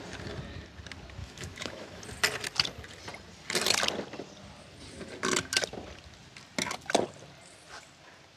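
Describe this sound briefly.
Small die-cast toy cars dropping one after another into a shallow tub of water, each landing with a short splash; about eight splashes, several in quick pairs.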